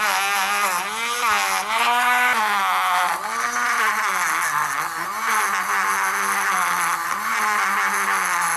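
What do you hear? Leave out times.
Rotary tool spinning a brass wire wheel brush against the steel jaw of an adjustable wrench: a high motor whine that repeatedly sags and recovers in pitch as the brush is pressed onto the metal, with the scratchy hiss of the bristles scrubbing the steel.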